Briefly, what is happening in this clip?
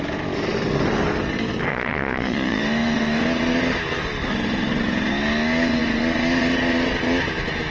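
Dirt bike engine revving up and dropping back repeatedly as the bike is ridden hard around a motocross track, with steady rushing noise underneath.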